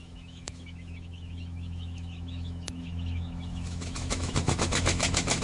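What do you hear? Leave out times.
A Muscovy drake ruffling and flapping its feathers.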